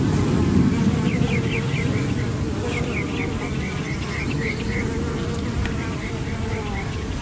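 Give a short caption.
Honey bees buzzing in a steady, dense hum as the workers crowd over an open brood comb, with a thin, steady high-pitched whine alongside.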